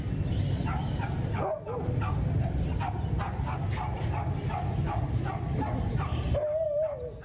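A dog yapping rapidly, about three short yaps a second, with two drawn-out whines, a short one about one and a half seconds in and a longer one near the end, over a steady low background rumble.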